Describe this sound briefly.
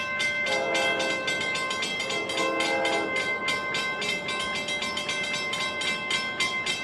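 Approaching NJ Transit train: the Multilevel cab car's K5LA air horn gives a brief toot.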